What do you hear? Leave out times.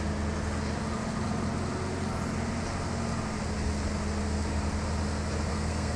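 Inside a 2011 New Flyer DE60LFR diesel-electric hybrid articulated bus with an Allison EP50 hybrid drive as it pulls away and gathers speed.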